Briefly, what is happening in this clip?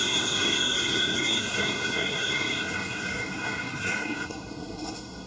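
Grade-crossing warning bell ringing in an even pulse over the fading rumble of a departing freight train.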